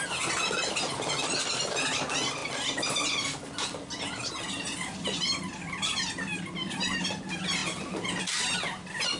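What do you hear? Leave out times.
Shoe soles squeaking on a hall floor under dancing feet: many short, high chirping squeaks in clusters that come and go, over a faint steady hum.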